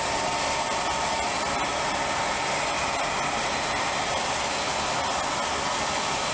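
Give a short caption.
Spray-tan machine's turbine blower running steadily, pushing air and tanning solution through the hose and hand-held spray gun as a continuous airy rush.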